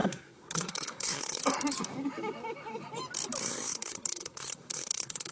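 Fishing reel ratcheting and clicking as line is worked against a fish on the line, with the rod bent under the load.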